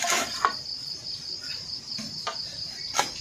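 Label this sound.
bamboo cutting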